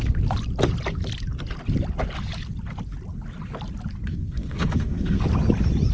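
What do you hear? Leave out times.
Wind buffeting the microphone as a low rumble, with water slapping against a kayak's hull and scattered sharp knocks and clicks on the boat.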